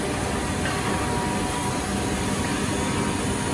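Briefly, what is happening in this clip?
SMYM-1825R1BP CNC router running with a steady machine drone and a faint whine that comes and goes, as its loading rollers push a wood panel onto the work table.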